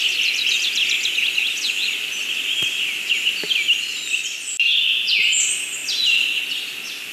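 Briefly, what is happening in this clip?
Several small songbirds singing at once, their high songs and quick trills overlapping.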